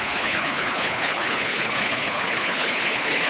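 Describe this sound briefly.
Steady rushing of a shallow river running over rocks and riffles.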